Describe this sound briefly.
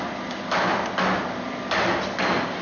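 Team of smiths hammering a hot metal plate in turn, hand-flanging (Kümpeln) a locomotive firebox tube sheet.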